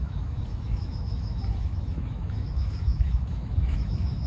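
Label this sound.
insects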